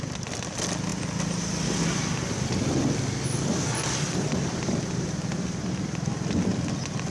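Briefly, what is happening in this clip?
Motorcycle engine running at a steady low hum while riding, with wind rushing over the microphone.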